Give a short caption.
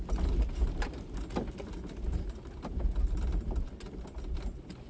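Jeep Wrangler driving slowly over a rocky dirt trail: a steady low rumble from the engine and tyres on loose stones, with frequent short clicks, knocks and jangling rattles as the vehicle bounces.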